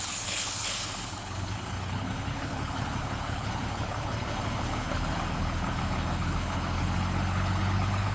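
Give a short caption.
Heavy diesel engine of earthmoving equipment working.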